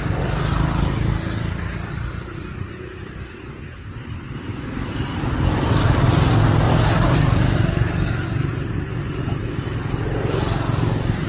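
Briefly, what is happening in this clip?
Motor engines running.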